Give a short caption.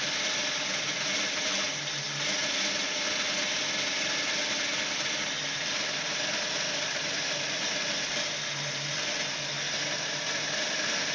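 Chinese 7x12 mini-lathe running with a steady mechanical whine and hiss while an HSS tool turns an acetal (Delrin) workpiece.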